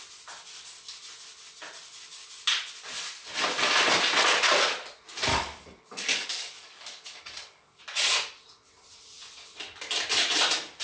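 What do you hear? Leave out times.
Granulated sugar poured into a stainless steel mixing bowl.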